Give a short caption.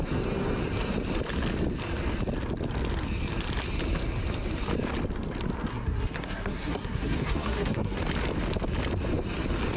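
Mountain bike riding fast along a dirt trail, with heavy wind noise on the microphone.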